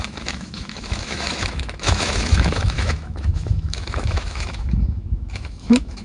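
Crinkling and rustling of handled food packaging, with a low rumble underneath, for about five seconds, then quieter with a single sharp click near the end.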